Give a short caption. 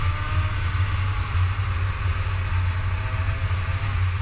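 Rotax Max Senior 125cc two-stroke kart engine running at speed from the kart's own onboard camera, its pitch rising and falling as the throttle is opened and lifted through the corners. A heavy low rumble runs underneath throughout.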